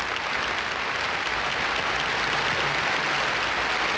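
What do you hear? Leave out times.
A large outdoor crowd applauding.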